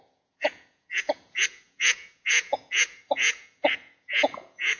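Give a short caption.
Northern shoveler calls.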